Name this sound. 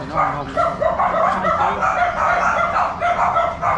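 dog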